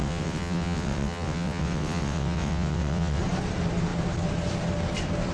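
City bus engine running, heard from inside the passenger cabin as a steady low rumble.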